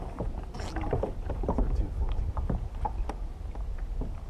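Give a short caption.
Wind buffeting the microphone and water slapping against a kayak, with scattered knocks and rustles as a freshly caught tautog is swung aboard on the line and handled.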